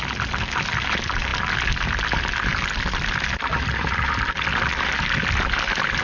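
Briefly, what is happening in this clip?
Chicken wings frying in a pan of hot oil: a steady sizzle, full of fine crackles and spits.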